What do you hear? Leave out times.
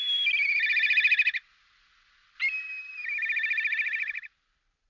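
Black kites calling.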